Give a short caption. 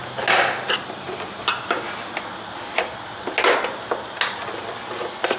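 Scattered plastic clicks, taps and a short scrape from a small flathead screwdriver prying at the little clips that join a Ford F-150/Super Duty tow mirror's head to its arms.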